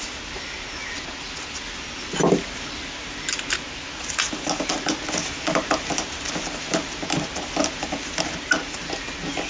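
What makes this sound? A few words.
spray can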